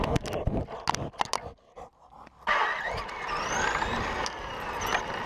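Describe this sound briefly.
RC car driving fast on asphalt, its motor whining and rising and falling in pitch with the throttle.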